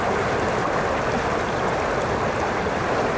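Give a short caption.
River water rushing steadily over a shallow, rocky riffle: a constant, even rush with no breaks.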